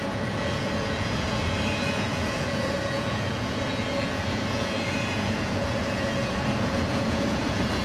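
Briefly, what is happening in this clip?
Double-stack intermodal freight train's well cars rolling past at close range: a steady rumble of steel wheels on rail, with a thin squeal from the wheels running over it.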